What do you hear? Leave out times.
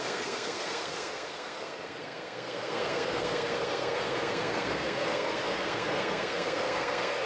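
Automatic car wash heard from inside the car.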